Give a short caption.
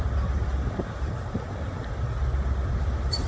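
Low rumble of a departing HST diesel train pulling away into the distance.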